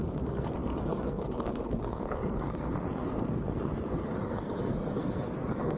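Wind rushing over an action camera's microphone, with a steady low rumble from riding a Onewheel GT electric board over a dirt trail.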